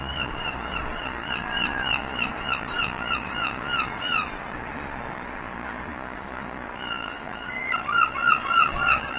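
A gull calling: two runs of short, repeated calls, about two to three a second, the second run louder.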